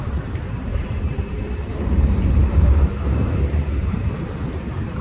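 Road traffic rumble at a city junction: a deep, steady rumble that swells louder for about a second, starting about one and a half seconds in.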